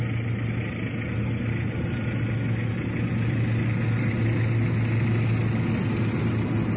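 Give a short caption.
Diesel locomotive of an approaching passenger train: its engine drone grows steadily louder.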